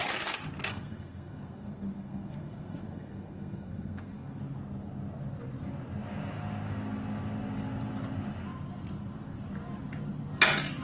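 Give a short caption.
A metal fork clinking and scraping against a ceramic bowl as avocado flesh is scooped into it, with a few sharp clatters.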